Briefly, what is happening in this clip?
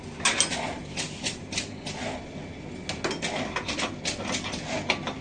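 Metal hand tools and small parts clinking and clattering as they are handled at a toolbox and spanners are picked up. Many irregular sharp clicks.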